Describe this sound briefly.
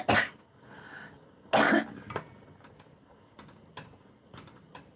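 A person coughs.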